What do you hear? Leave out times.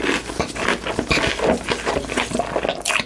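Close-miked eating sounds: biting and chewing a crispy hash brown topped with sticky, cheese-sauced mi goreng noodles. Dense wet mouth clicks and crunches.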